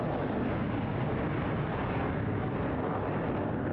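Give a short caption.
F-35 Lightning's single jet engine passing overhead: loud.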